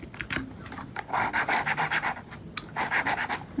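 Scratchy rubbing and a few light clicks from paper and craft materials being handled, with two longer stretches of scratching, one about a second in and one near the end.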